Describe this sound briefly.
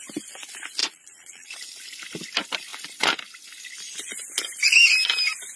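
Hand work on wood: scattered sharp knocks and taps.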